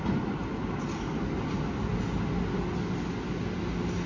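Subway train running along the track: a steady rumble of wheels on rail with a low hum. There are a couple of faint clicks in the first second or so.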